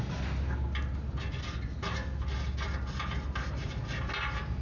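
Front oxygen sensor being unscrewed by hand from a catalytic converter: irregular small metallic clicks and scrapes as it turns out of its threads, the loudest about four seconds in, over a steady low rumble.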